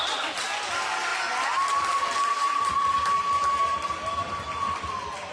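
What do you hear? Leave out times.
Game play on a hardwood basketball court.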